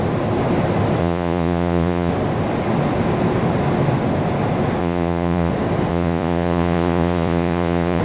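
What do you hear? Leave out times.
Scania P410 truck driving at a steady speed, heard from inside the cab: an even rush of road and wind noise with a constant engine and driveline hum, unchanging throughout.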